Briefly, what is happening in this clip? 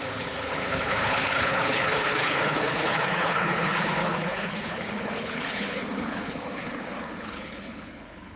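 Airbus H145 helicopter's rotor and twin turboshaft engines as it departs.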